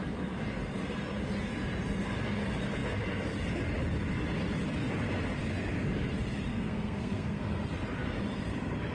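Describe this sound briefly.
Union Pacific intermodal freight train of double-stack container cars passing at high speed: a loud, steady noise of steel wheels running on the rails.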